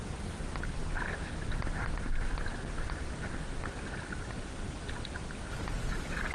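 Irregular light clicks and taps of a spinning rod, reel and kayak gear while a hooked bream is played in, with a sharper knock about two and a half seconds in.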